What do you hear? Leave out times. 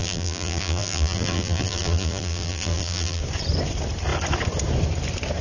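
Thin twigs burning with tall flames on hot coals in a brick grill: irregular sharp crackles and pops over a low, steady rumble.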